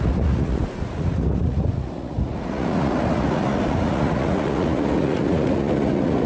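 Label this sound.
ocean waves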